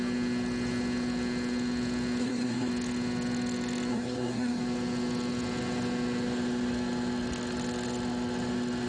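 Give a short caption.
Airliner cabin drone from an MD-82 at takeoff thrust: its rear-mounted Pratt & Whitney JT8D engines give a steady hum with one strong low tone and several fainter tones above it. It holds unchanged through the takeoff roll and climb-out.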